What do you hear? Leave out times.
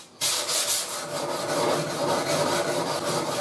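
Hand sanding block with 80-grit paper rubbed rapidly back and forth over body filler, a steady scratchy rasp of quick strokes broken by a few short pauses.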